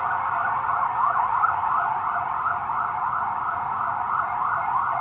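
Emergency vehicle siren sounding steadily in fast, repeated rising sweeps, loud enough to drown out talk.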